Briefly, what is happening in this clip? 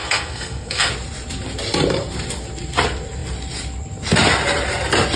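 Hoe scraping and chopping through a heap of wet cement mortar on a concrete floor.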